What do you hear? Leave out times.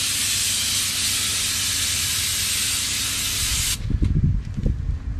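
Air spray gun hissing steadily as paint is sprayed.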